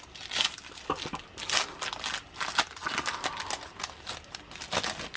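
Foil wrapper of a Panini Score football card pack being pulled open and handled: a run of irregular crinkles and crackles.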